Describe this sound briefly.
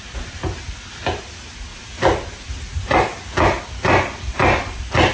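Chef's knife chopping an apple on a wooden cutting board.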